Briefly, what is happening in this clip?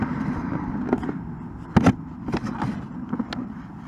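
Knocks, rubbing and rustling of a small action camera being carried and jostled by hand.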